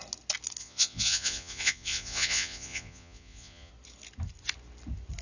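A small sealed package being torn and crinkled open by hand in a series of irregular crackles, a hard-to-open wrapper around a new piston wrist pin.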